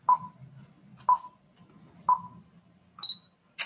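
Stop Motion Studio's capture timer counting down: three short beeps a second apart, then a higher beep and a camera-shutter click as the frame is taken.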